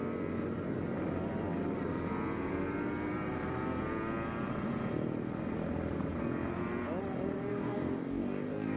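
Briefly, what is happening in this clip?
Kawasaki Ninja motorcycle engine running hard through an Aitech aftermarket exhaust while riding.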